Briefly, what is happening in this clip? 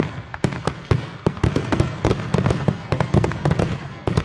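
Fireworks finale barrage.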